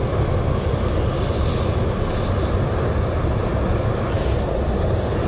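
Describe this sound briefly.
Steady low rumble of wind buffeting the boat-mounted camera microphone.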